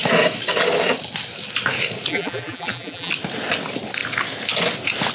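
Chicken heart skewers sizzling on a charcoal grill: a steady hiss scattered with many small sharp crackles and pops from the fat and coals.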